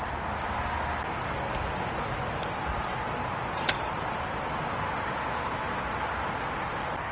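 Steady rushing water noise of rain and river, with one sharp click about four seconds in.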